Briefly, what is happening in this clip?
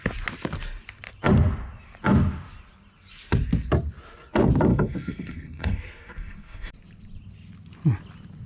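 Irregular heavy knocks and thuds of wood on wood: about five sharp loud strikes spread through, with quieter knocking and a denser clatter between.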